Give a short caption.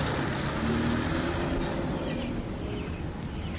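A car being driven slowly in a circle, its engine and tyres making a steady low rumble.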